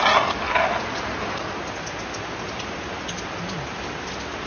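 Heavy rain falling steadily, with a brief louder sound in the first second.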